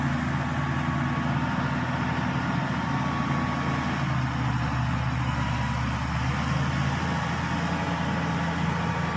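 Diesel engine of a Shantui SD16 crawler bulldozer running steadily as the dozer drives forward, pushing soil with its blade.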